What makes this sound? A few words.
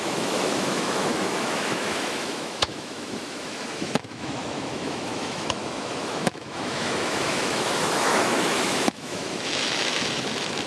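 fireworks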